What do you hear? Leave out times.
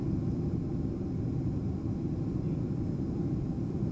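Steady low rumble of a Boeing 767-300ER's jet engines and rushing air, heard inside the passenger cabin.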